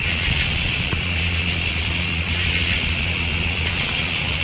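Night insects, crickets among them, chirping in a faint, steady high-pitched chorus, over a low steady hum.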